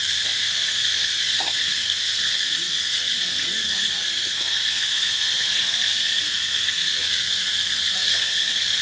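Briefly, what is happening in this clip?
A steady insect chorus: a continuous high-pitched drone with a weaker, lower band beneath it. Faint scattered rustles and clicks sit under it.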